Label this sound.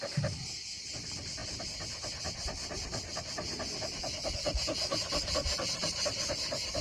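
insects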